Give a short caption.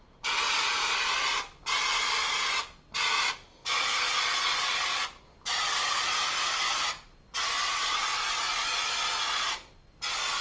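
Aerosol can of Homax spray-on wall texture spraying onto drywall in about twenty short hissing bursts, each separated by a brief pause.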